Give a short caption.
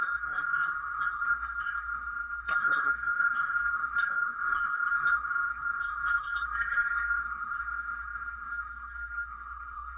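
Aluminium-tube wind chime ringing: the striker knocks the tubes at scattered moments, sounding a few high notes together that ring on and slowly fade.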